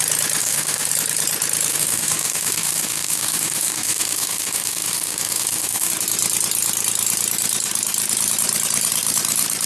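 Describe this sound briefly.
Kolm 150cc inline three-cylinder model aircraft engine running steadily on its first run, turning the propeller of a large RC P-51 Mustang.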